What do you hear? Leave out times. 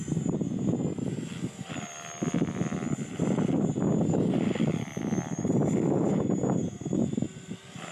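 Radio-controlled model helicopter spinning up and flying: a high steady whine over the rush of its main rotor, swelling and fading as it swings around in inverted hurricane circles.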